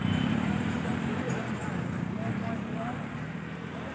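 Crowd chatter: many voices talking at once, with no single clear speaker, over the low running sound of a motor vehicle's engine.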